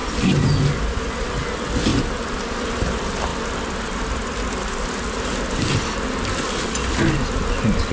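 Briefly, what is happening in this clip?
Honey bees buzzing steadily around an opened hive, the colony's hum rising in a few brief louder swells.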